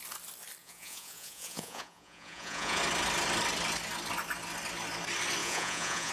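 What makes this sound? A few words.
car tyre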